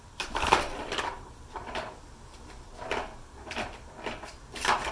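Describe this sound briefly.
Plastic balls knocking and rattling in the track of a Catit Senses Super Roller Circuit as kittens bat at them, in irregular taps and clicks.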